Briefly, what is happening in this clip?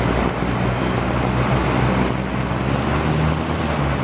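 12-inch Penncrest two-speed box fan running on low speed: its 1.4-amp General Electric four-pole motor hums steadily and the blade pushes a steady rush of air, with a faint whine over it.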